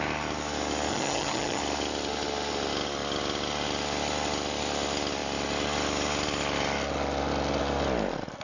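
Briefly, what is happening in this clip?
Petrol two-stroke chainsaw idling steadily.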